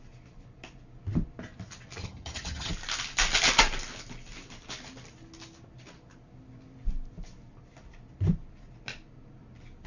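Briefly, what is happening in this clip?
Trading cards being flipped through by hand.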